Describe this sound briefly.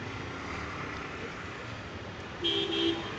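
A vehicle horn honks three short blasts.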